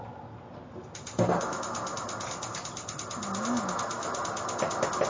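Kitchen appliance switched on to heat food: a thump about one and a half seconds in, then rapid, even mechanical clicking, about ten a second, over a steady hum.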